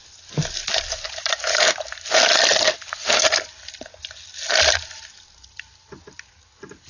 Sound effects > Objects / House appliances
ice bottle cup
bottle, cup, foley, glass, ice, pour, pouring, water, waterdrop